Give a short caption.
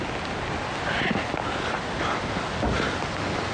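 Steady outdoor noise of wind and rain around a handheld camera.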